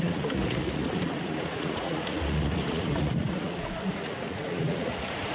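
Wind on the microphone and sea water: a steady, rough outdoor noise that rises and falls slightly, with no clear engine note or voices.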